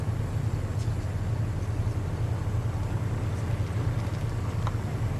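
Continental O-200 four-cylinder air-cooled engine of a Pietenpol Air Camper in flight overhead, a steady low drone.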